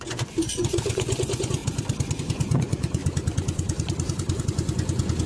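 The small engine of an outrigger fishing boat catches about a quarter second in, then runs steadily with a fast, even chugging beat.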